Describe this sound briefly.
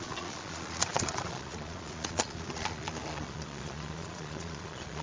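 Carolina Dog chewing and tearing at a chunk of raw meat.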